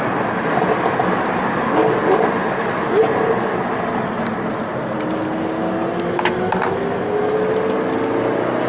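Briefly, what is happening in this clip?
Car engines running on the road, heard from inside the following car's cabin.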